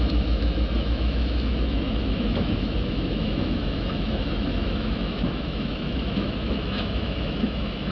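A diesel locomotive's engine rumbling as it rolls past, fading after a couple of seconds as passenger cars follow with steady wheel-on-rail rolling noise and a few sharp clicks over the rail joints.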